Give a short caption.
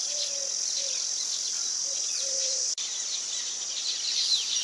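Steady high-pitched chorus of insects.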